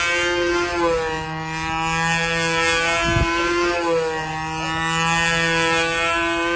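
Radio-controlled model airplane's motor and propeller running steadily as it flies past overhead, its pitch falling and rising as the plane swoops by. A brief low thump comes about three and a half seconds in.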